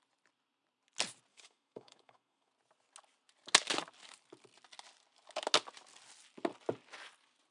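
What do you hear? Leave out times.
Shrink-wrapped trading card boxes being handled: the plastic wrap crinkles and tears in irregular bursts, with a few light knocks as the card boxes are moved and set down.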